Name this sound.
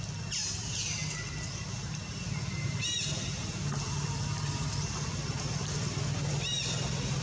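baby monkey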